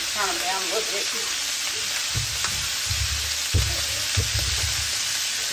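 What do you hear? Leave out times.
Lamb chops sizzling steadily as they fry in a pan after being turned over, with a few sharp clicks and some low knocks over the sizzle.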